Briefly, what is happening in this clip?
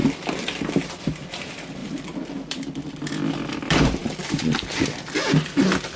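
Clear plastic shrink-wrap being pulled and peeled off a cardboard box, crinkling and crackling in small bursts.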